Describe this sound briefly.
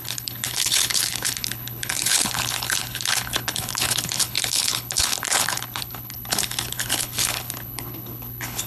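A trading-card pack wrapper being torn open and crinkled by hand.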